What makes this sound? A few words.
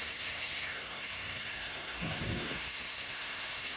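angle grinder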